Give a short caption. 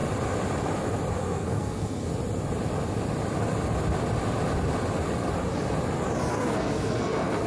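Hydrogen-oxygen cutting torch flame burning with a steady rushing hiss, fed at low gas pressure.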